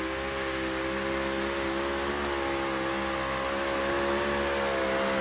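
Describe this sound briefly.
Heavy modified pulling tractor's engine at full throttle.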